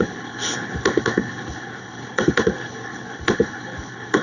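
Sharp clicks of a computer mouse and keyboard, in ones and short runs of two or three with pauses between.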